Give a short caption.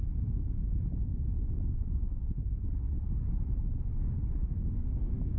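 Wind buffeting a camera microphone in paragliding flight: a loud, steady low rumble.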